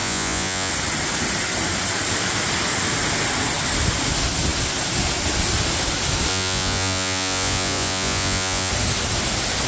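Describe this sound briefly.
Steady roar of Pine Island Double Falls, an even rush of falling water with no pitch to it.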